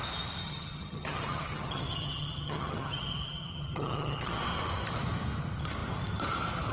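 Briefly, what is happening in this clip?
Badminton play.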